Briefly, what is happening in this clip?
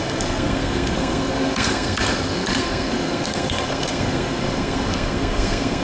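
Computer keyboard keys being pressed, a few at a time with pauses between, over a steady background hiss.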